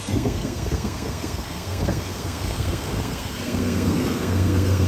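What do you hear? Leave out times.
X Shore electric boat under way: wind buffeting the microphone and water rushing past the hull.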